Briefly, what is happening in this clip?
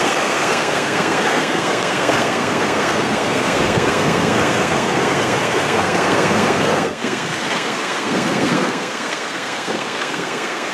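River water rushing through the open spillway gates of a dam and churning through rapids below, a steady heavy wash of the river swollen by spring high water. Deeper gusts of wind on the microphone swell up now and then.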